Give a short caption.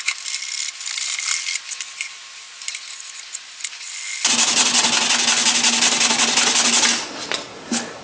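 A plastic tail-light lens being sanded by hand with a sanding pad: faint, intermittent rubbing and scratching strokes with small clicks.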